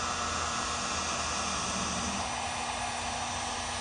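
Electric heat gun running steadily, its fan blowing hot air onto a heat-shrink butt connector to shrink and seal a crimped wire splice.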